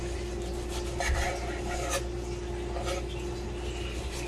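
Chef's knife slicing through raw chuck steak onto a wooden cutting board: a few faint, soft cuts and scrapes. A steady faint hum runs underneath.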